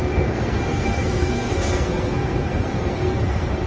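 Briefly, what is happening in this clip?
Trenitalia E.464 electric locomotive running with a steady electrical hum made of several held tones over a low rumble.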